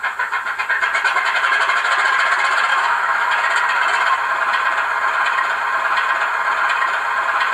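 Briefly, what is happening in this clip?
Howes DCC sound decoder in a Bachmann OO-gauge class 24 diesel model, played through a small bass speaker, reproducing a Sulzer diesel engine.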